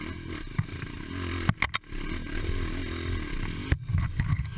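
Dirt bike engine running on a rough trail, its revs rising and falling as the throttle is worked, with the sound breaking off sharply for an instant twice.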